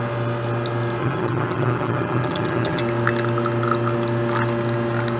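Espresso machine pump humming steadily while a shot is pulled. From about two and a half seconds in, faint irregular spattering as espresso streams and drips into a glass cup.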